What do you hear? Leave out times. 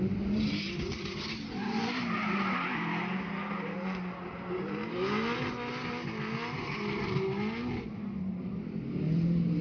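Drift cars sliding through a hairpin, their engines revving up and down over and over while the tyres squeal and skid.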